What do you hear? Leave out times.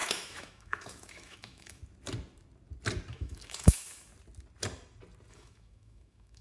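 Hands squeezing and kneading a large glossy slime mixed with floam beads, making irregular squishes and crackling pops.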